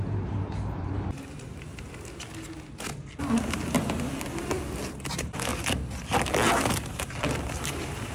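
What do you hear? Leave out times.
Vinyl wrap film being peeled by hand off a truck's painted body panels, crackling and tearing in irregular bursts.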